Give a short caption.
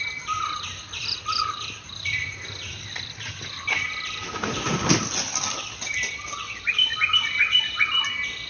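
Outdoor wildlife ambience: a steady insect drone with scattered chirps.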